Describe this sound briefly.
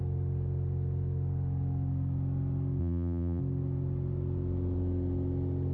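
Single-engine Mooney M20F's fuel-injected four-cylinder 200 hp Lycoming IO-360 engine and propeller running steadily at high power, heard inside the cockpit.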